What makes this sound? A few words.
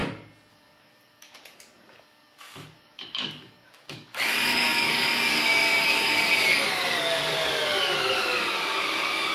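cordless drill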